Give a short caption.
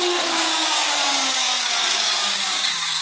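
A few handling clicks.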